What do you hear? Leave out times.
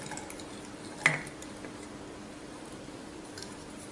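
Spoon knocking against a glass jar as ingredients are tipped in.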